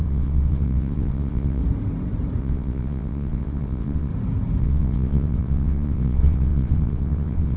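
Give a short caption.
Moving car heard from inside the cabin: a steady low rumble of engine and road noise, with a faint engine hum that rises and falls.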